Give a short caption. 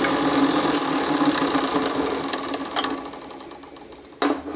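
Benchtop drill press running.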